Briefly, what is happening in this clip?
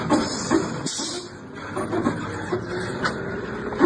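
Heavy truck's engine running under load as the truck struggles for grip on a rutted dirt track, with a few short, sharp noises over the steady rumble.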